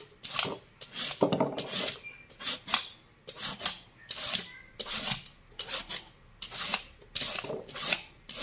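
Vegetable peeler scraping the skin off a ridged oyong (angled luffa) gourd, in repeated rasping strokes at about two a second.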